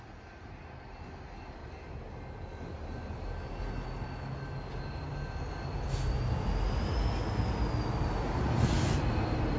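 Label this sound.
diesel locomotive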